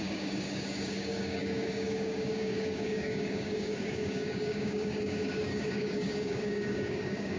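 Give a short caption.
Airbus A320-family airliner's twin turbofan engines running at low power as it taxis.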